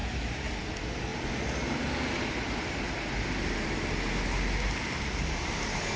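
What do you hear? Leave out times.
City street traffic.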